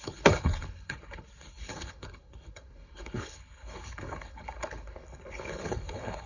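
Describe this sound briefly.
Glossy printed paper lyric sheets and card sleeves being handled: irregular rustling, sliding and crinkling.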